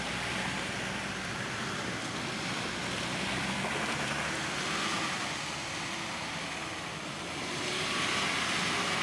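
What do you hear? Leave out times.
Several off-road 4x4s driving past one after another on a dirt track: engines running and tyre noise on the loose surface, swelling as each vehicle passes.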